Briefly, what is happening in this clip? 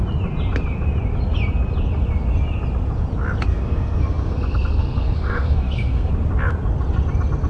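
Hooded merganser ducklings peeping: many short, high calls repeated irregularly, over a steady low rumble.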